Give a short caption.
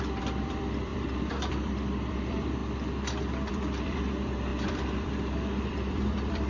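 Caterpillar 416F backhoe loader's diesel engine running steadily while it digs, with a low hum and occasional light clicks.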